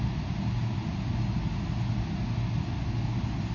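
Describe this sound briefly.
Steady low rumble of a Boeing 777-300ER's GE90-115B engines at idle thrust while the jet taxis.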